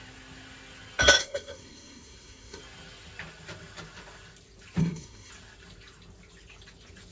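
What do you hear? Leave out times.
Tap water running into a stainless-steel kitchen sink while dishes are washed by hand, with scattered clinks and knocks of crockery.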